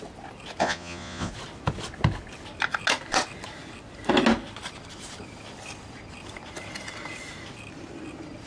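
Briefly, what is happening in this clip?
Irregular sharp taps and clicks of plastic ink pads being dabbed onto a rubber stamp and the stamp pressed down on a tabletop, about a dozen in all.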